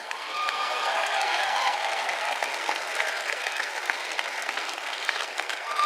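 Audience applauding, a steady patter of clapping that builds about a second in and eases off slightly toward the end, with a few voices calling out among it.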